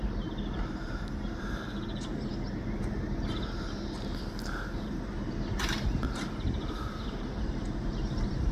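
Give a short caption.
Small birds chirping and trilling over a steady low hum.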